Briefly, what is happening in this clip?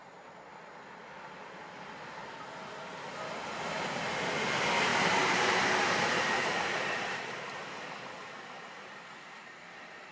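Bombardier Traxx DC3 electric locomotive running light past.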